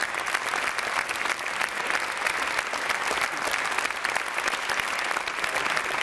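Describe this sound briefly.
Concert audience applauding steadily: dense, even clapping with no breaks.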